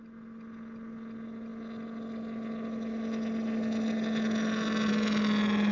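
A steady low hum, fading in from silence and growing louder, with a hiss building over it toward the end.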